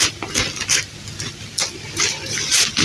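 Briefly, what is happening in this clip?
Hands undressing a plastic fashion doll: the dress fabric rustling and crinkling.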